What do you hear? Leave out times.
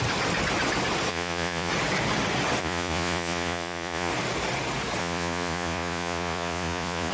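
Several tinplate model trains running on metal three-rail track: a steady clattering rumble that swells a few times as trains pass close.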